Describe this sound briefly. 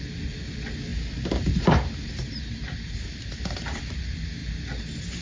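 A cardboard iPhone 15 Pro Max box is handled on a wooden desk. Three sharp knocks come from the box touching down and being tapped.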